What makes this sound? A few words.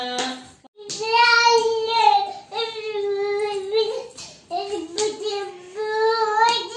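singing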